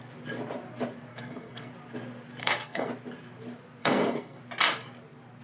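Metal spatula scraping and clanking against an aluminium wok while stirring pork-skin pieces frying in their rendered fat, with a few loud clanks near the end. A steady low hum runs underneath.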